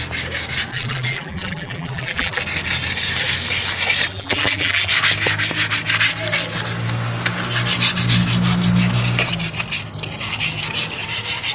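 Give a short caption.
Hand rubbing and sanding the hardened surface of a cement sculpture, a continuous gritty scraping made of rapid short strokes.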